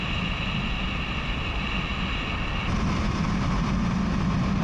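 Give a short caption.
Steady wind rushing over the camera microphone during a paraglider flight, with a few faint steady tones in it. The sound changes abruptly several times.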